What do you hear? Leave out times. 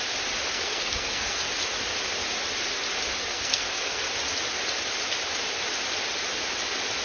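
Heavy rain falling steadily in a thunderstorm.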